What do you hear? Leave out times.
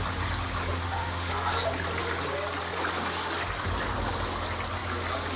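Flash floodwater rushing and trickling in a steady, unbroken wash.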